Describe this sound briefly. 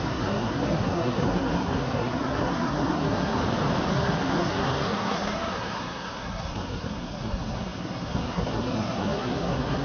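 Sea surf breaking and washing up the beach.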